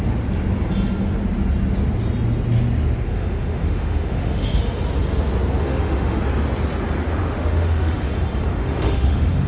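Street traffic: cars passing with a steady mix of engine and tyre noise.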